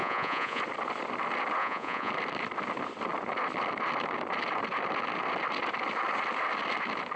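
Water rushing and splashing along the hull of a Hobie Adventure Island sail kayak running fast through rough chop, with wind buffeting the microphone; a steady, fairly quiet noise. A brighter, louder hiss comes in near the end.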